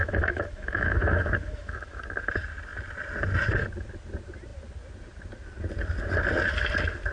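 Mountain bike riding over a trail: a rumble of wind on the microphone with rattling clicks from the bike, quieter in the middle and picking up again near the end.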